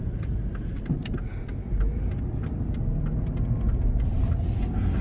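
Car cabin noise while driving: a steady engine and road rumble, with a scatter of light clicks. It grows slightly louder about one and a half seconds in.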